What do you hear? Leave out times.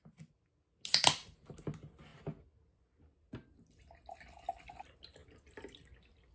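Shrimp frying in a pan, hissing loudly as cream sauce is poured in.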